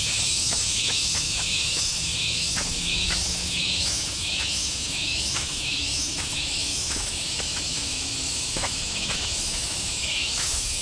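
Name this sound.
insects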